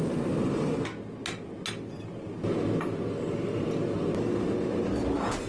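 Power hammer running and striking in rapid, continuous blows. It eases off for a moment about half a second in, where a couple of sharp metallic clanks stand out, then runs on loudly.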